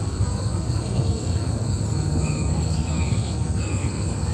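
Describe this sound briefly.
Steady insect chorus.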